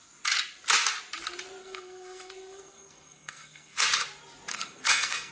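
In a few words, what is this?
packaging handling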